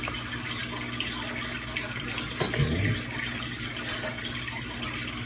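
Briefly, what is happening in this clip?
Aquarium filter running, a steady trickle of falling water with a faint low hum underneath.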